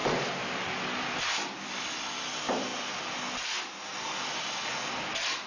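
Gear-controlled wall rendering machine running as it plasters cement mortar onto a brick wall: a steady machine hiss with a louder whoosh every one to two seconds.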